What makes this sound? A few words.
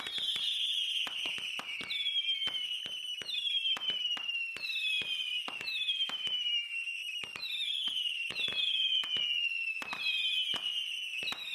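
firework cake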